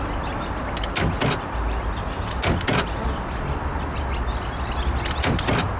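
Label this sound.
car door mechanism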